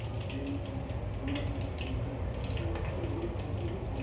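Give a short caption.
Cutlets deep-frying in hot oil in an aluminium karahi, sizzling and bubbling steadily, with occasional light clicks as a wire skimmer lifts them out of the oil.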